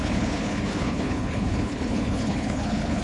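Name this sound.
generator engine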